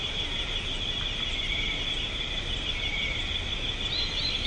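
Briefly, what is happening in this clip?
A steady high, pulsing trill of insects chirping in the undergrowth.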